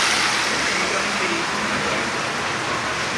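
Cod fillets frying in hot oil in an electric deep fryer: a steady sizzle that grows a little fainter as it goes on.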